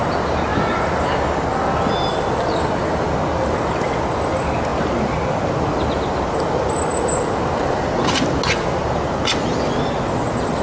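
Outdoor campsite ambience: a steady background hiss with faint, scattered bird chirps, and a few sharp clicks of a utensil against a metal bowl about eight and nine seconds in.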